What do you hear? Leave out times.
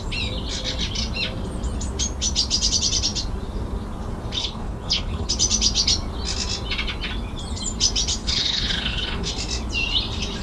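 A chorus of wild songbirds chirping and trilling throughout.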